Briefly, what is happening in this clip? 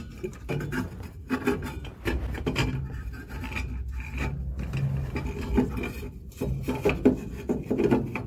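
Metal inducer motor housing being handled and worked into place inside a furnace cabinet.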